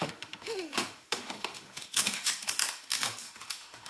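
Plastic toy cars and a toy monster truck clattering and knocking against a wooden tabletop and its rim, in a run of irregular clicks and thunks.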